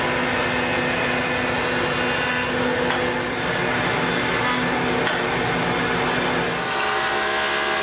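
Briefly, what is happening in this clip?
Stationary woodworking machines milling an oak board, in a run of short cut-together passes: a table saw ripping and a jointer planing, each with a steady motor and cutting noise.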